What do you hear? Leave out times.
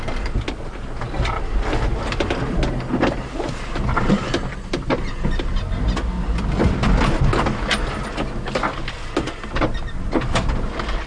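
A 1992 Daihatsu Hijet Climber mini-truck's 660cc carbureted three-cylinder engine running at low speed while crawling over a rocky trail, with the cab and body rattling and knocking many times as the truck lurches over the rocks.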